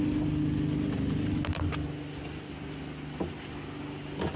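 A steady low mechanical hum, weaker after about two seconds, with a few sharp knocks and clicks from the cable and its housing being handled, the loudest about two seconds in.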